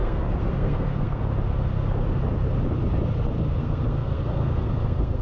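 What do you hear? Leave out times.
Motorcycle engine running under way.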